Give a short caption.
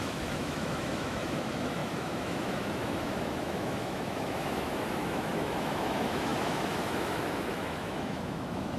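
Ocean surf breaking and washing up a sandy beach: a steady rush of noise.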